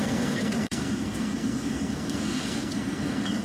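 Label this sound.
furnace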